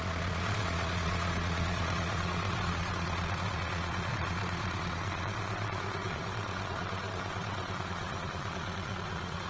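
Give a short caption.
Four-cylinder diesel engine of a Tiger Special 6600 tractor idling steadily.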